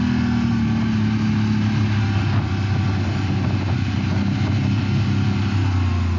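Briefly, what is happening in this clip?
CFMoto CForce ATV engine running under way on a dirt trail.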